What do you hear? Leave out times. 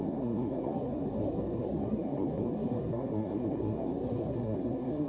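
A mallet tapping a hot knife blank on a steel anvil to flatten and true it: a quick run of about a dozen light strikes.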